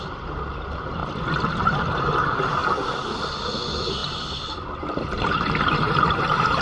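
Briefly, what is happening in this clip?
A scuba diver's regulator underwater, breathing in a slow steady cycle.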